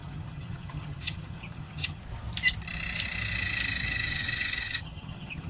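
Small songbirds calling: a few short, high chirps, then a loud, steady trill of about two seconds that stops abruptly.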